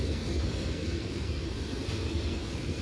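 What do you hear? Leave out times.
Cars of a loaded manifest freight train rolling past: a steady rumble of steel wheels on rail.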